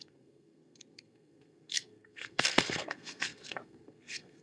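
Tarot cards being handled in the hand: a few faint clicks, then a cluster of crisp snaps and rustles about two seconds in.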